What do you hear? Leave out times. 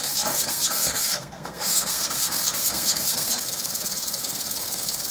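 Back of an 18 mm Stanley chisel rubbed quickly back and forth on wet 1200-grit wet-and-dry paper laid over a diamond plate, a rhythmic scratchy hiss: polishing the back edge to 1200 grit.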